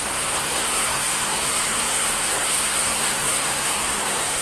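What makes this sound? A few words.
rain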